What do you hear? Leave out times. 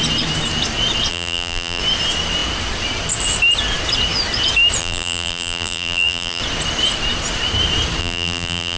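Rainforest swamp ambience: a steady chorus of frogs and crickets chirring, with scattered bird chirps and rain hissing underneath.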